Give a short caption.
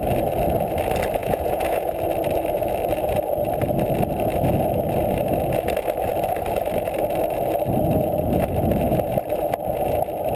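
Mountain bike rolling over a rough dirt trail, heard through a bike-mounted action camera: a steady, muffled rushing of wind and tyre noise with uneven low bumps and rattles from the ground.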